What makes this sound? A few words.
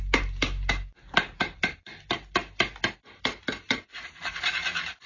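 hatchet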